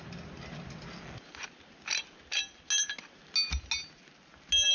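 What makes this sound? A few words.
snatch block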